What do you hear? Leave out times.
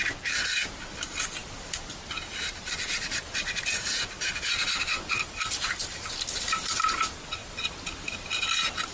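Hobby knife blade scraping burrs off a part of a VSR-10 airsoft rifle: faint, repeated scraping strokes with pauses between them.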